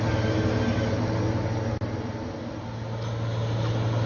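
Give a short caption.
Combine harvester's diesel engine running steadily as the machine drives slowly, a loud low hum that swells and eases.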